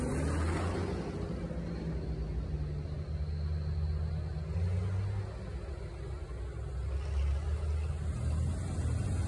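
Farm tractor engines running as the tractors drive past close by, one after another. A green John Deere tractor's engine comes up and passes close near the end.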